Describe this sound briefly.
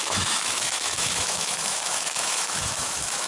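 Wind and wet snow falling: a steady hiss with fine crackling ticks.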